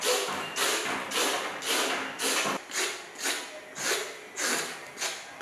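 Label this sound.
scraping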